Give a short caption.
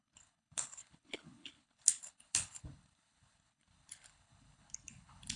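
K'nex plastic pieces clicking and snapping together as gears and connectors are fitted by hand: scattered sharp clicks.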